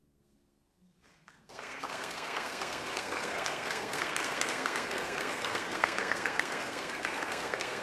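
A concert audience applauding. It breaks out suddenly about one and a half seconds in, after a short hush as the piece ends, and goes on as a dense patter of many hands clapping.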